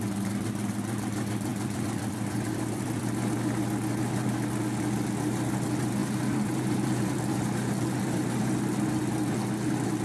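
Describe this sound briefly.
1970 Chevrolet Chevelle SS V8 catching on a cold start.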